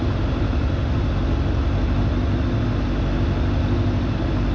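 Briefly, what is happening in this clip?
Suzuki GSF600 Bandit's inline-four engine idling steadily while starter fluid is sprayed around the carburetor intake boots in a vacuum leak test.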